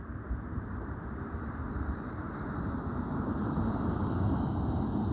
Sound effects > Vehicles
A car passing by in Hervanta, Tampere. Recorded with Samsung phone.
car, engine, vehicle